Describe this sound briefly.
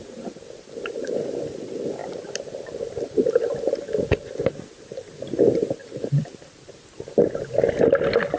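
Muffled underwater water noise heard through a submerged camera, a low rumbling gurgle with scattered small clicks and knocks.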